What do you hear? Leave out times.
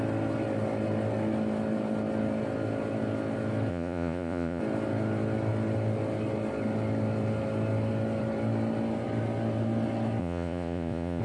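Boat engine running steadily at constant speed, an even low hum with no change in pitch.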